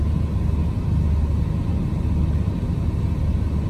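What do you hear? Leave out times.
Steady, loud low engine rumble of the boat the footage is shot from, with a faint steady hum above it.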